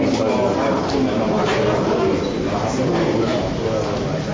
köln, breite str, post - post office, awaiting service
26.01.2009 14:30
postfiliale, wartende menschen, gespräche, gemurmel /
post office, people waiting, talks and muttering